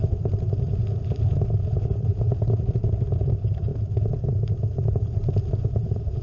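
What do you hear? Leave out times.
Gravel bike rolling fast over a gravel road, heard through a bike-mounted GoPro: a steady low rumble from the tyres and frame with scattered small clatter from loose gravel and rattling parts.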